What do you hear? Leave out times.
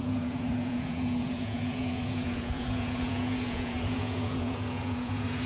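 Twin turboprop engines of a Cessna Conquest II running as the plane moves on the ground.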